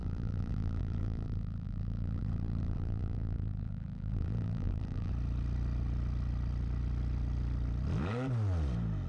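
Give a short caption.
McLaren 570S's twin-turbo V8 running at idle, loud at the rear exhaust.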